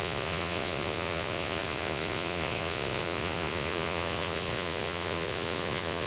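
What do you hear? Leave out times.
Industrial car shredder running: a loud, steady, dense noise over a constant low hum, unbroken throughout.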